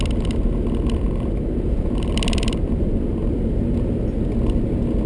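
Steady low road and engine rumble inside a moving car's cabin, broken twice by a short burst of rapid rattling, near the start and about two seconds in, and by a single click a few seconds later.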